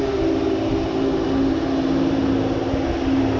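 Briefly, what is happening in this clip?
JR Hokkaido H100 'DECMO' diesel-electric railcar pulling out of the station, its engine and drive running with steady humming tones over a low rumble.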